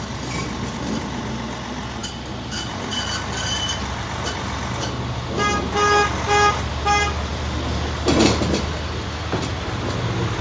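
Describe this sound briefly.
Hi-rail trucks running on the rails.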